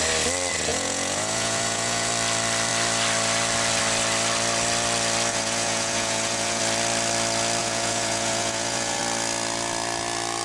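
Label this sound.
ice auger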